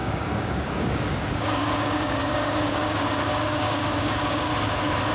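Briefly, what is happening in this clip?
Rostselmash Vector 410 combine harvester running steadily during direct combining of rapeseed: a steady mechanical hum under a hiss.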